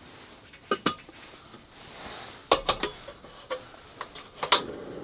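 Stainless-steel cauldron pot and lid clinking as it is set down on a portable gas stove. Near the end comes a sharp click, the loudest sound, then a steady hiss as the burner lights under the pot.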